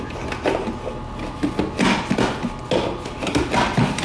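A Cuisinart food processor being handled, with a string of short, sharp plastic knocks and clicks from its bowl, lid and feed-tube pusher. There are about seven uneven taps, most of them in the second half.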